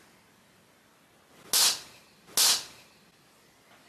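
Two sharp open-hand slaps on the back of a person's bare neck, a little under a second apart.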